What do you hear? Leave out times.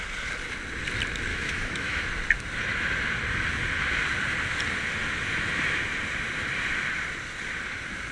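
Water rushing past a surfboard-mounted GoPro as the board catches and rides a breaking wave.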